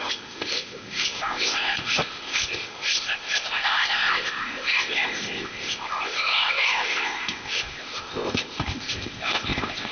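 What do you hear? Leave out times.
Footballers shouting and calling to each other on the pitch during open play, in several bouts, with the sharp thud of the ball being kicked now and then.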